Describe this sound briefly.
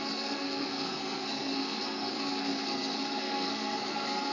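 Self-propelled forage harvester chopping standing maize for silage, with a tractor running alongside: a steady machine drone with a constant hum.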